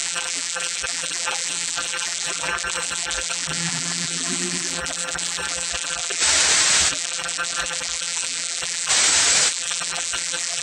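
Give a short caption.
Steady rushing of a tall indoor waterfall, the Rain Vortex at Jewel Changi, crashing into its pool.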